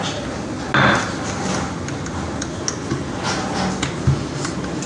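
Kitchen utensils and dishes clattering: one sharp knock with a brief ring about a second in, then scattered light clicks and taps.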